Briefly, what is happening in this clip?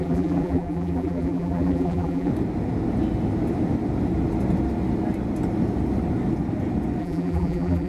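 Steady cabin roar of an Airbus A321neo airliner on its descent, engine and airflow noise heard inside the cabin next to the wing-mounted engine.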